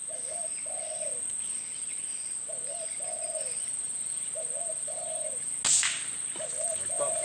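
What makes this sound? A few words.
dove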